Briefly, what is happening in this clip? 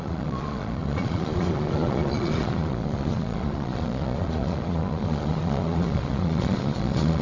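Freight train of covered hoppers and tank cars rolling past close by: a steady rumble of steel wheels on the rails, with occasional knocks.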